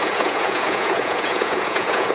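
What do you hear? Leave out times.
1883 Hunslet narrow-gauge steam locomotive running along the line, heard from its tender: a steady clatter of wheels on rail, mixed with many small clicks and rattles.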